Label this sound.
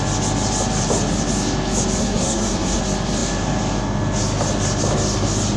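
chalkboard eraser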